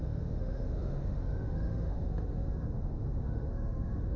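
Ural Gear Up sidecar motorcycle under way, heard from underneath: a steady, loud mix of the flat-twin engine's low rumble with road and wind noise. A faint whine glides up and down in pitch over it.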